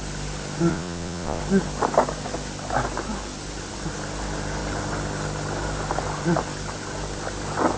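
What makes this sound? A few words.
cupboard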